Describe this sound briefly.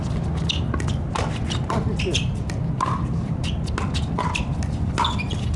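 Doubles pickleball rally.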